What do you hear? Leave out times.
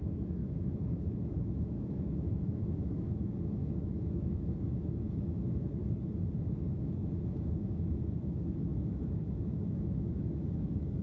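Jet airliner cabin noise from a window seat during the climb after takeoff: a loud, steady rumble of the engines and rushing air.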